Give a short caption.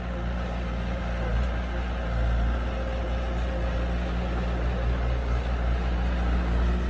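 Heavy diesel engine of earthmoving machinery running steadily, a loud, continuous low drone.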